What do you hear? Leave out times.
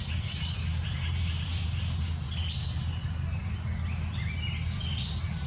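Outdoor ambience.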